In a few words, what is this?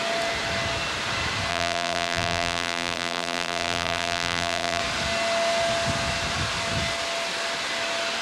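background noise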